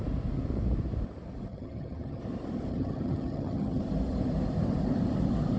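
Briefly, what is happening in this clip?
CN diesel locomotives running light, engines droning as they pass beneath.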